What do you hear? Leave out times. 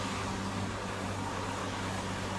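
Heavy earthmoving equipment's diesel engine running steadily under load.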